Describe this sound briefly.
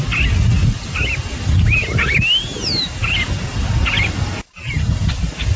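Scarlet-headed blackbird singing: clear whistled notes and slurred upward and downward glides, over a low rumble.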